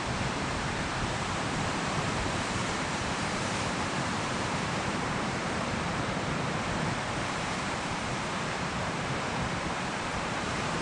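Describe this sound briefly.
Pacific surf breaking and washing up a sandy beach: a steady, continuous rush of noise.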